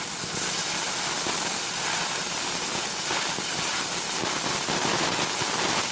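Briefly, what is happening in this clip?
Arccaptain Cut 50 plasma cutter cutting through 3/4-inch steel plate at 50 amps on 60 psi air: a steady hiss of the arc and compressed air.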